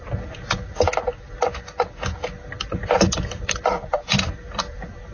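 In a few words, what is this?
Torx key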